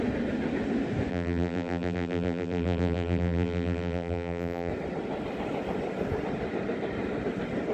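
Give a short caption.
Steam-hauled passenger train passing close by: a steady rumble of coaches rolling over the rails with the clatter of wheels on the track.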